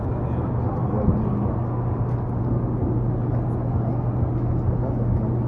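Outdoor wind noise on the microphone over a steady low hum, with faint chatter of people's voices in the background.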